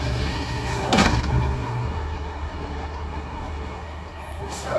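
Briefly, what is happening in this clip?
Autocar WXLL garbage truck with a McNeilus Pacific front-loader body and Curotto Can arm at work.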